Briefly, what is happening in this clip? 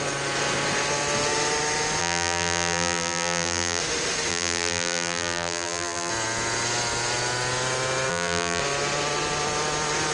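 Kid kart engine at racing speed.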